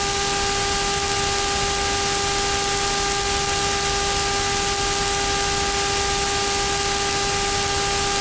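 Steady hiss with a faint, constant electrical hum carrying a string of even overtones: the recording's background noise, unchanged throughout.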